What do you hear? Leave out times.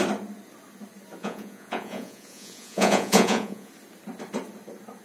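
Irregular knocks and clicks from a cat nosing and licking at a linoleum floor where valerian was dripped.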